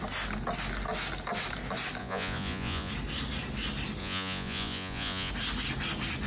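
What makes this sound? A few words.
sponge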